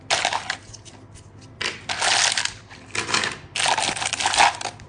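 Hands rummaging inside a large plastic surprise egg: hard plastic toy pieces clattering and cellophane wrappers crinkling, in several short bursts.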